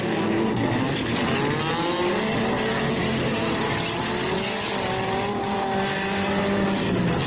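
Several race cars' engines revving at once, their pitches rising and falling as they accelerate and ease off, over a steady loud hiss.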